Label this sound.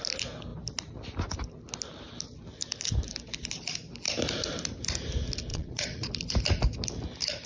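plastic packaging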